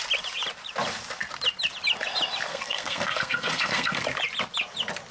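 A brood of young chicks peeping: many short, high chirps overlapping one another. Knocks and rustling from a plate feeder of feed being handled among them come from about half a second in until near the end.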